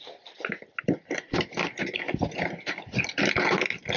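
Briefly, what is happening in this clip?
Hand brace and bit boring into a wooden plank: quick, irregular scraping and crunching as the bit cuts the wood.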